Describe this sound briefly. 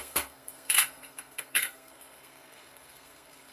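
Mushrooms and mixed vegetables sizzling and simmering in a wok, a steady hiss, while a utensil knocks and scrapes against the pan as they are stirred.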